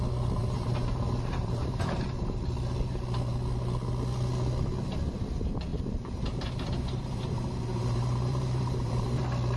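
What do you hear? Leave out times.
Heavy diesel engines of a JCB backhoe loader and a tipper truck running steadily.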